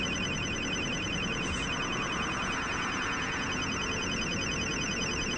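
Beltronics STI Driver radar detector sounding a rapid, continuous beeping alert, warning of a police laser speed gun, over steady tyre and road noise inside the moving car.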